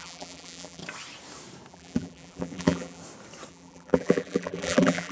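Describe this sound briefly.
Handling noises: a sheet of paper moved and lifted on a wooden tabletop with a few light taps.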